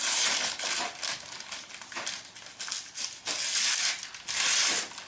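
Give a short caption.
A sheet of newspaper rustling and crinkling as it is wrapped by hand around a cloth-wrapped torch.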